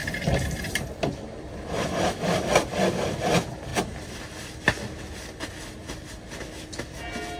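Washing up by hand at a small sink: scrubbing and rubbing with scattered knocks, busiest in the middle and quieter in the last few seconds. A thin steady whine cuts off about half a second in.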